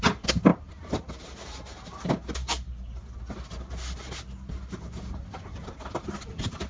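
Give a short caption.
Empty paperboard milk cartons being handled and set down on a table.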